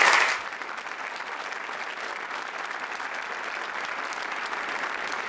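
Audience applauding: a loud burst right at the start, then steady clapping from many hands that grows slightly louder.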